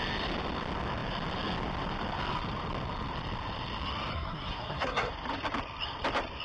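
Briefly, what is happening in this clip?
Radio-controlled touring car heard from its own onboard camera at speed: a loud, constant rumble of tyres on rough asphalt with the motor's whine rising in pitch again and again as the car accelerates out of each corner.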